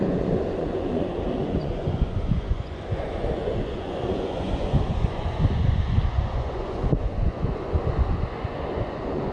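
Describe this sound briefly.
Strong wind buffeting the microphone over surf breaking on a sandy shore, the gusts rising and falling throughout.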